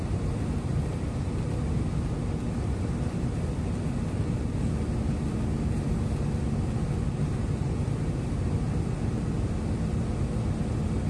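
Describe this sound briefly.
Jet airliner engine and airflow noise heard inside the cabin beside the engine in flight: a steady, deep roar with a faint steady hum.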